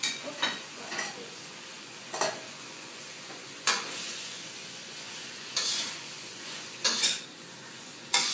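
A utensil scraping and knocking against a stainless-steel wok as chicken livers are stirred: sharp strokes every second or so over a steady sizzle of frying.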